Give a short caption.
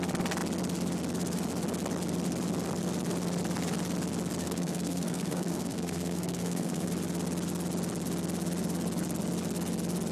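Helicopter running at a steady speed: a loud, even drone with a constant low hum.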